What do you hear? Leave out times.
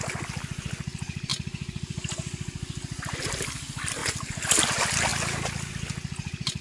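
Shallow water splashing and trickling as fish and hands move in it, with short sharp splashes here and there.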